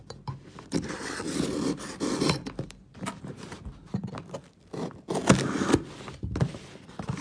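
Hands opening a taped cardboard parcel: packing tape scraping and tearing on the cardboard in rough stretches, with sharp knocks and clicks as the box is handled.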